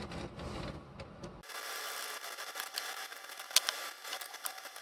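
Small worm-drive hose clamp being tightened with a driver onto aluminium tubing: rubbing with light ticking. From about one and a half seconds in, a galvanised sheet-metal shroud and the tubing are handled, giving many small clicks and a few sharp metal clinks.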